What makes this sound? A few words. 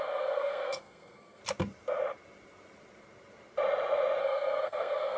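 radio transceiver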